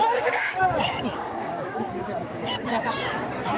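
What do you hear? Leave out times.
Dense crowd of many people talking and calling out at once, a continuous babble of overlapping voices.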